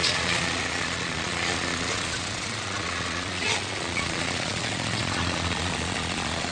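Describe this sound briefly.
Mahindra tractor's diesel engine running under load as it pulls a loaded trailer over a muddy, rutted track, the engine note rising and falling.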